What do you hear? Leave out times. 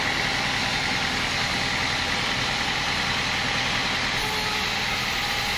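Vertical bandsaw mill running steadily as its blade saws lengthwise through a teak board, a continuous machine noise with a steady high whine.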